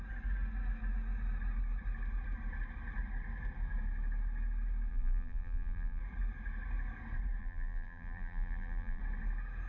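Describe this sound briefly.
Triumph Daytona sport bike running steadily at speed on a race track, heard onboard, with a heavy low rumble underneath the engine note.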